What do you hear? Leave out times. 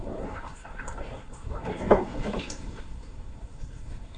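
Water trickling and dripping from a plastic jug through a funnel into a glass jar, with a few faint clicks along the way.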